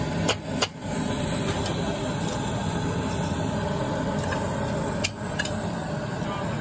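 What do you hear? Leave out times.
Steady roar of a gas stove burner under pots of boiling milk tea, broken by sharp metal clinks of pots and a ladle being handled.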